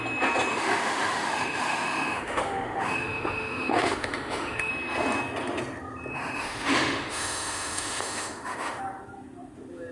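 Tyre-shop work noise: a continuous hiss like compressed air, broken by a few sharp metallic knocks, with a louder burst of hiss in the last couple of seconds before it dies away.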